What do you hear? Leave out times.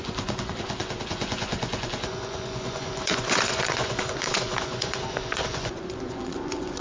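Plastic packaging crinkling and crackling in several bursts as wrapped packs are picked up and handled, over a steady hum.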